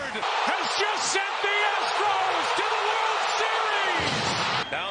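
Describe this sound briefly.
Excited voices shouting.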